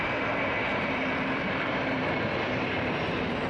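Airbus A330's twin jet engines at takeoff thrust as the airliner climbs out just after liftoff: a loud, steady engine noise with a faint high whine and a low hum running through it.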